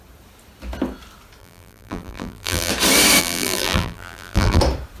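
Cordless drill driving a screw into a pallet-wood slat, running for just over a second before it stops, followed by a heavy knock and, near the end, a lighter one.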